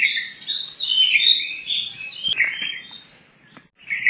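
Birds chirping in quick, high calls, broken by about a second of silence around three seconds in.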